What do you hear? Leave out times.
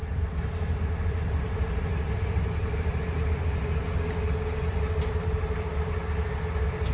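Electric actuators raising the split power engine hatch of a Fountain 38 Lightning powerboat.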